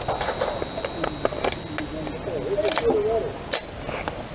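A few short, sharp clicks, the loudest about three and three-quarter seconds in, with faint voices in the background.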